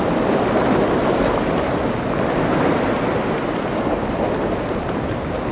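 Steady rushing noise of wind buffeting the microphone over breaking, churning seawater, with no distinct engine tone or sharp impacts.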